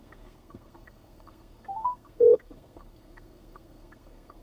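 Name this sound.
car interior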